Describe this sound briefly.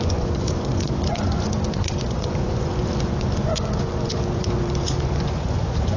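Fire burning outdoors, with frequent irregular sharp crackles and pops over a steady low rush.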